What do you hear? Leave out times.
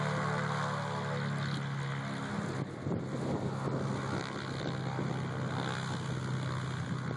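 Small single-engine propeller airplane running steadily as it moves along a grass airstrip.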